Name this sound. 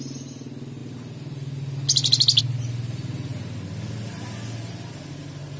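songbird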